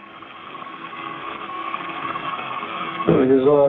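Hiss of an open radio communications channel, growing steadily louder. A man's voice comes over the radio near the end.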